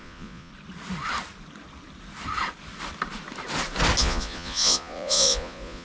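Spinning reel ratcheting in several short bursts about three and a half to five and a half seconds in, as a hooked pike is played on a bent lure rod.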